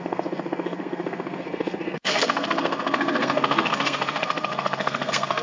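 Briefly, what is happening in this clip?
An engine running steadily with a fast, even pulse.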